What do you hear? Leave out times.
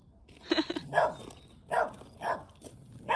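Dog barking.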